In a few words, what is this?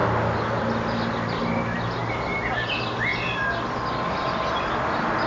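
bird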